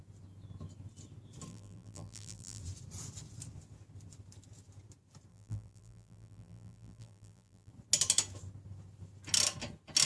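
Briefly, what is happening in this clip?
Hand socket ratchet clicking in three spells of rapid strokes as the caliper bracket bolts are backed out, over a faint steady hum.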